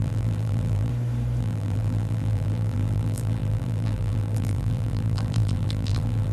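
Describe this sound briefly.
Computer keyboard typing.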